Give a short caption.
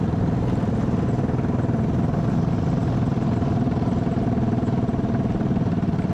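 Flat kart's small engine running steadily under the driver, its pitch holding nearly level with no big revs or lifts.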